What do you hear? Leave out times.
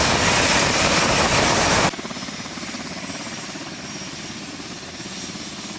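Sikorsky H-60 rescue helicopter running on the ground, its turbine engines and turning rotor making a loud, steady noise that shifts abruptly a few times.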